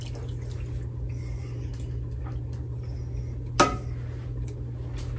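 Thick tomato sauce sliding and dripping faintly out of a tipped can into a pot, over a steady low hum, with one sharp knock about three and a half seconds in.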